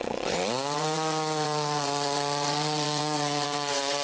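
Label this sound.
chainsaw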